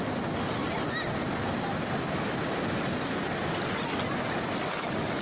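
Sea surf breaking and washing up the shore close around a microphone held at the waterline: a steady rush of water.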